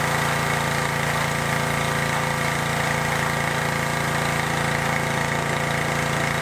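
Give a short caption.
Pressure washer running, its motor giving a steady hum.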